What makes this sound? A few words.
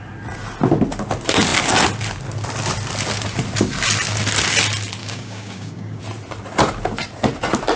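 plastic wrap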